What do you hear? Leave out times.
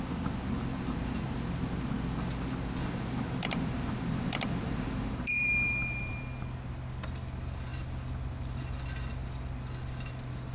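A metal rod clinking against the crucible of melting aluminium chips: two light taps.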